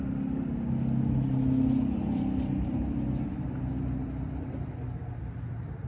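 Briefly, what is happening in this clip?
A passing engine.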